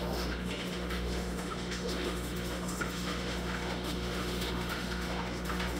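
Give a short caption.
Aquarium filter running: a steady trickle and splash of water churning the tank's surface, with a low steady hum underneath.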